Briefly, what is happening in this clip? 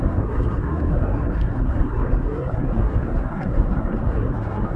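In-car dash-cam sound of a car driving on a highway, a steady low rumble of road and engine noise.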